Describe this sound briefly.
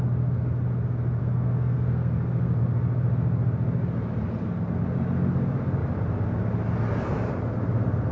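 Engine and road noise of a vehicle descending a mountain highway, heard from inside the cab. It is a steady low engine hum whose pitch shifts a few times.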